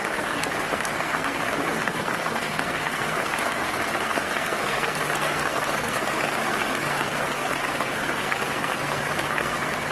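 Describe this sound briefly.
Audience applauding.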